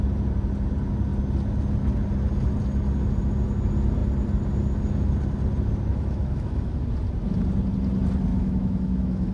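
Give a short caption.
Diesel engine and road noise of a 1998 Peterbilt 379 tractor, heard inside the cab while driving.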